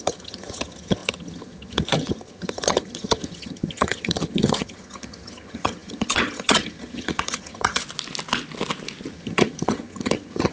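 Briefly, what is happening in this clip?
A three-month-old beagle puppy gnawing on a chew stick: irregular sharp crunches and clicks of teeth on the chew.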